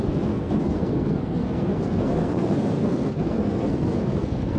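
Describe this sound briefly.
Steady wind buffeting the microphone on open water, with the rush of choppy waves beneath it.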